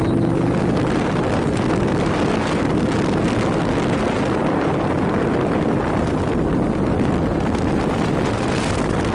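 Wind rushing over the microphone of a moving motorbike, with the bike's engine running steadily underneath.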